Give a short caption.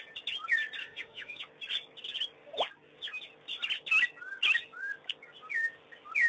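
Several birds calling: a busy mix of short chirps and whistled notes, some sharp and clicking.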